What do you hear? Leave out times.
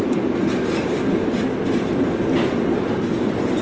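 Freight train of covered hopper cars rolling slowly through a grade crossing, wheels rumbling and clanking over the rails and getting louder as the cars come across.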